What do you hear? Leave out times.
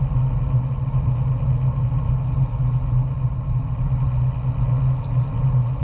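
Steady wind rush and road noise on a bike-mounted GoPro's microphone while riding a road bike on asphalt.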